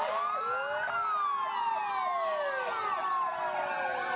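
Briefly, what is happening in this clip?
Sirens of a line of passing fire engines and a police cruiser wailing together, many rising and falling tones overlapping.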